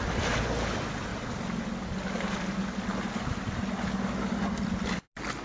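Tour boat's engine running steadily under the rush of water along the hull and wind on the microphone. Near the end the sound drops out for a split second.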